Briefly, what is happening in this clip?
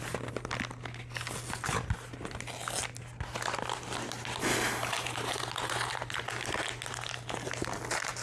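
Thin cardboard ear candle box being torn open and crumpled by hand, an irregular run of crackling and ripping.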